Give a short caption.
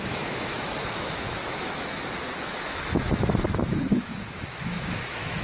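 Small waves breaking and washing up a sandy beach, with wind gusting against the microphone in irregular low rumbles.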